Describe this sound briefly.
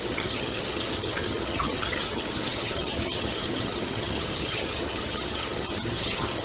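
Steady, even hiss of room background noise, with a faint click or two.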